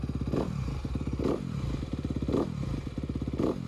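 Honda CRF250R's single-cylinder four-stroke engine running on its first start-up as a brand-new bike, revved briefly four times about a second apart.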